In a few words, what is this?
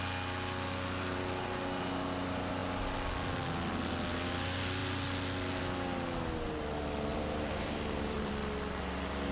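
paramotor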